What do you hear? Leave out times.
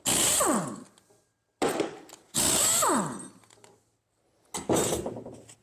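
Pneumatic impact wrench undoing the flywheel bolts on an S44 engine: a string of short hammering bursts, often two close together, each ending in a falling whine as the tool spins down, with brief pauses between.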